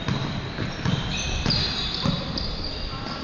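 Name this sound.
ball bouncing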